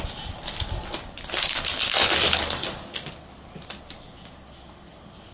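A white jewellery packet crinkling as it is opened and unwrapped by hand. The rustling runs for about three seconds and is loudest around one and a half seconds in.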